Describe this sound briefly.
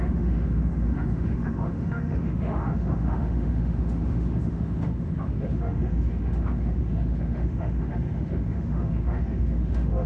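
Steady low rumble of an Airbus A330 airliner cabin in flight, with passengers talking indistinctly in the background.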